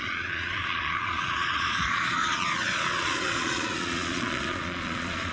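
Freewing Avanti model jet's 80 mm WeMoTec 11-blade electric ducted fan making a high-speed pass: a loud, high-pitched fan whine builds as the jet approaches, then drops in pitch as it goes by and moves away.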